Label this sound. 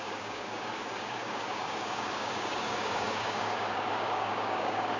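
diesel locomotive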